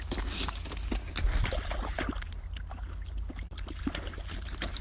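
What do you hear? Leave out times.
Irregular splashing and sloshing in a shallow muddy puddle as a toddler's wellies and a working cocker spaniel's paws tramp through the water, over a steady low rumble.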